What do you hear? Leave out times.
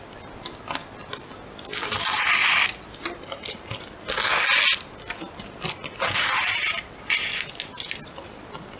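A shoelace pulled through the punched holes of a paper lacing board, the sheet rustling as it is handled.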